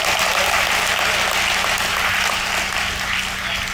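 A congregation applauding, the clapping gradually dying away.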